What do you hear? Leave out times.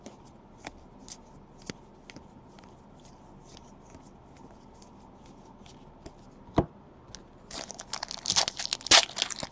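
Trading cards flipped through by hand, with soft scattered clicks and flicks.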